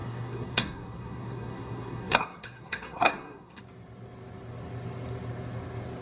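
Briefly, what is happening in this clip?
Kitchenware clinking against a metal stockpot.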